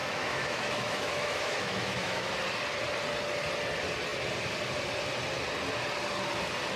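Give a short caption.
Model trains running on the layout's track.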